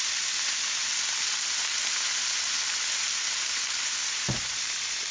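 Corn kernels sizzling steadily as they fry in a hot frying pan, with a single sharp knock near the end.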